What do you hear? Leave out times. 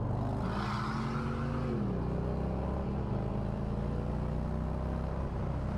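Harley-Davidson Sport Glide's Milwaukee-Eight 107 V-twin running through a Bassani Road Rage 2-into-1 exhaust, heard from the rider's seat. The engine pitch rises several times as the bike accelerates through the gears.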